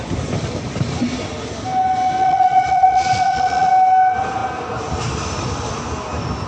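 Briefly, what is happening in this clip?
Passenger train running on its rails with wheels clattering, its horn sounding three long blasts.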